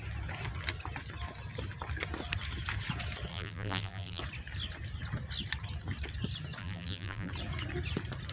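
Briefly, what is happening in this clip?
Goat herd milling on dry dirt, heard faintly: scattered small clicks and rustles of hooves and bodies, with short high chirps here and there over a low rumble.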